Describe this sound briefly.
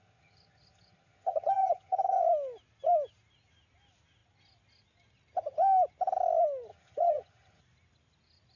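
Spotted dove cooing repeatedly.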